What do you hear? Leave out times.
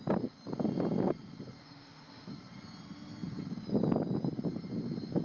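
Succi-Lift SR5 hooklift working off a pickup-based truck: the truck's engine runs with a steady high hydraulic whine as the hook arm draws a roll-off container up onto the frame.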